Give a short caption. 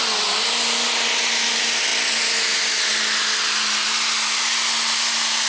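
Turbocharged diesel pickup engine held at high revs under full load while pulling a sled.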